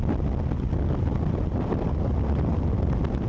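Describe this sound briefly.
Freefall wind rushing loudly over a skydiver's helmet-mounted camera microphone.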